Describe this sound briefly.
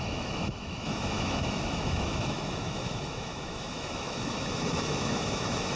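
Atlantic surf washing and breaking over seaweed-covered rock ledges, a steady churning rush of water, with wind rumbling on the microphone.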